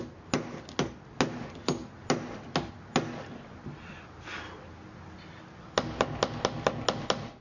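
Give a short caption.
Hammer striking a screwdriver set against the rusted steel locking ring of a 2005 Jeep Grand Cherokee fuel pump sending unit on its tank, knocking the seized ring around to break it free.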